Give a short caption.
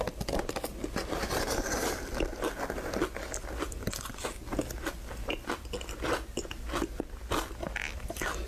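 Close-up crunching and chewing of crushed pink ice dusted with milk powder: a dense, continuous run of crackly bites.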